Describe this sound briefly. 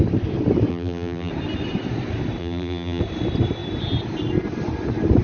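Road traffic: a steady rumble of engines and tyres.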